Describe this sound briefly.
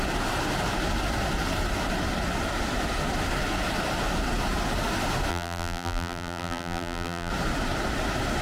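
Baltic Sea surf washing onto a sandy beach, a steady rush of waves with wind rumbling on the microphone.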